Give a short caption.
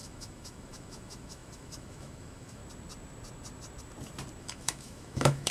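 Light ticks and scratches of a marker tip dabbing and stroking on card, several in quick runs.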